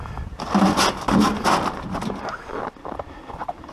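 Camping gear being packed into a pulk sled: a sheet-metal tent stove and its stovepipe set down on a plastic tarp. There are several short knocks and rustles about a second in, then quieter scraping and handling.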